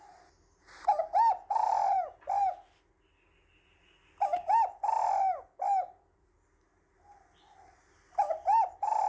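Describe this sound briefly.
Spotted dove cooing.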